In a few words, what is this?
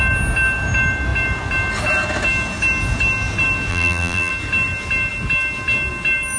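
passenger train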